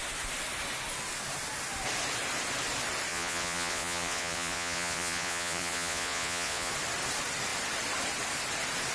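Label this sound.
rain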